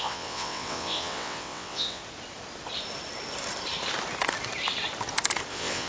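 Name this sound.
birds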